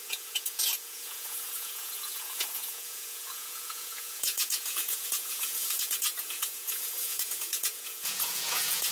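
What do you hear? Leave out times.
Metal spatula scraping and clinking against a metal wok as sautéed onions, carrots and bell peppers are stirred and scooped out onto a plate, in clusters of sharp clicks.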